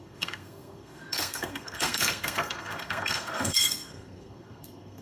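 Metal measuring spoons clicking and rattling while extract is measured out of a small bottle, ending in a sharp, ringing clink about three and a half seconds in.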